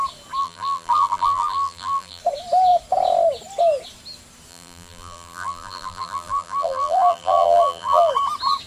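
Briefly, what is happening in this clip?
Zebra doves and spotted doves cooing.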